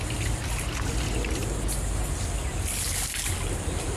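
Light splashing and trickling of pond water at the bank's edge as hands work in the shallows, with a brief louder splash about three seconds in.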